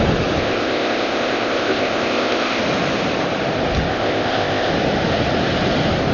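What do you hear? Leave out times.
Ocean surf washing against a rocky shore, a steady rushing that swells and fades.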